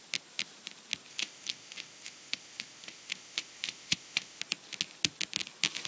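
Fingernails tapping on a tabletop: an irregular run of light, crisp clicks, a few a second, coming quicker from about three and a half seconds in and stopping just before the end.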